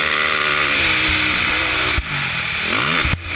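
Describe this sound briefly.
KTM 450SX quad's single-cylinder four-stroke engine revving up and falling away over and over as it accelerates, shifts and backs off, with wind rushing over the helmet-camera microphone. A few sharp knocks are heard along the way.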